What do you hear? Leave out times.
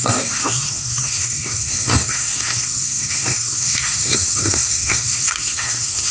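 A native black sow and her piglets grunting.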